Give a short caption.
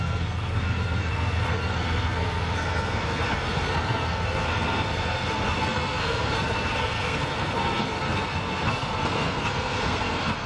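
Freight train passing close by.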